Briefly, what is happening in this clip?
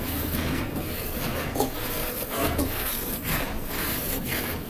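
Dry, gritty red dirt being scooped up by hand, crumbled between the fingers and poured back onto the floor: a continuous gritty rustle broken by repeated crunches as clumps break and fall.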